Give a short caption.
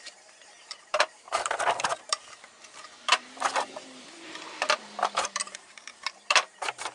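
Irregular clatter of hard objects being handled and set down: many sharp knocks and taps, with a few brief low squeaks.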